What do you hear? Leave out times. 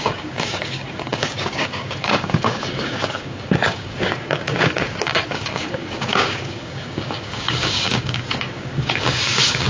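Folded origami paper crinkling and crackling in the hands as a paper boat is pulled open and shaped: scattered sharp crinkles.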